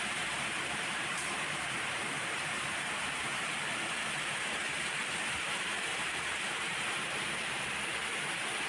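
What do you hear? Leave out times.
Heavy rain falling steadily, an even hiss with no break, on palm fronds and trees.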